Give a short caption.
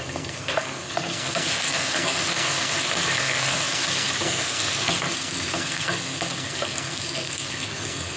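Sliced onions and whole spices sizzling in hot oil in a nonstick wok while being stirred.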